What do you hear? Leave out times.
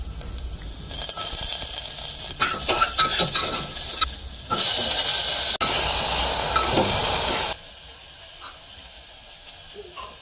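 Vegetables, rice and lentils frying in hot oil in a cooking pot, sizzling while a spoon stirs and scrapes with scattered clicks. The sizzling comes in separate stretches.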